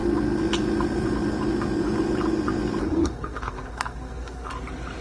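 Sipping and swallowing coffee from a glass mug, with a low steady hum that stops about three seconds in and a few light clicks after it.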